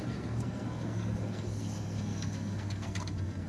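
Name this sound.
pickup truck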